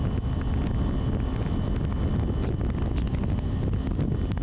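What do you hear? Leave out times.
Wind buffeting the microphone over a vehicle engine running steadily while travelling along a road.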